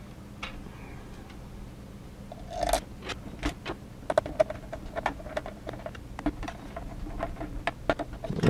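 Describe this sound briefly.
Irregular clicks, taps and light rattles of small hard parts being handled: plastic spacers, metal CPU-cooler mounting brackets and screws being picked up and set onto the motherboard's socket posts, with a few louder knocks.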